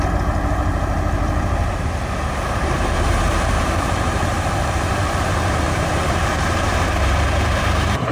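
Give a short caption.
Heavy diesel engine of a dump truck running while its raised bed tips out a load of gravel.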